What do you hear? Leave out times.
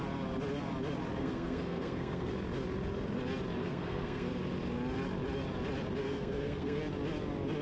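Several dirt bike engines running together, their pitches rising and falling as the riders work the throttles.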